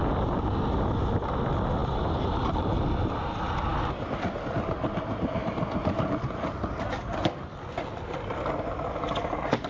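Skateboard wheels rolling over stone paving slabs, a steady loud rumble, with a few sharp clicks in the second half.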